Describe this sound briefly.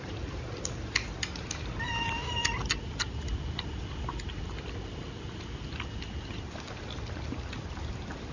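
Kittens eating wet food.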